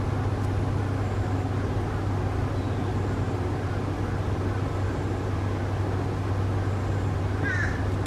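Steady low hum with a faint hiss of background noise, and one short bird call about seven and a half seconds in.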